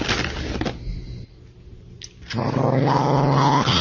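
A small chihuahua-type dog growling low and steadily, starting a little past halfway through.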